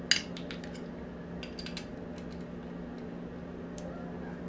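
Small metallic clicks and clinks of hand tools: a chrome socket on a universal joint being fitted onto a bolt head held in locking pliers. One sharper click about a third of a second in, then scattered light clicks, over a faint steady hum.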